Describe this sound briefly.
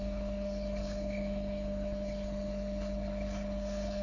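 Hot-air rework gun's blower running with a steady hum as it heats the metal shield cover on a phone's circuit board to melt its solder for removal.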